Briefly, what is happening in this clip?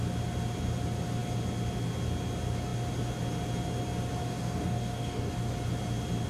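Boeing B-29 Superfortress's four Wright R-3350 radial piston engines and propellers droning steadily inside the forward cabin on final approach, with a thin high whine over the low drone.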